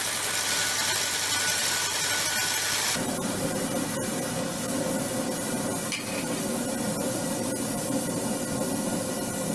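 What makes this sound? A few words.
metalworking tools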